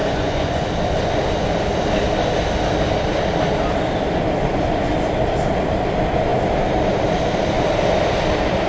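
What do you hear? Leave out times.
MBTA Red Line subway train running at speed, heard from inside the car: a steady rumble of the wheels on the rails.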